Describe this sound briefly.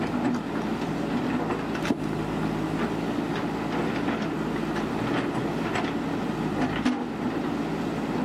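JCB 3DX backhoe loader's diesel engine running steadily under load while its backhoe bucket digs into broken stone, with frequent sharp knocks and clatter of rock against rock and steel.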